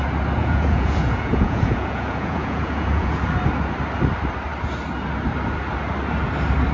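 Garbage truck engine running steadily as the truck drives slowly, a low rumble with a few knocks.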